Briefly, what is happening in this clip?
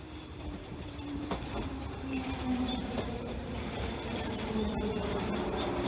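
JR Kakogawa Line electric train running past at close range, its steel wheels rumbling on the rails and squealing in steady tones.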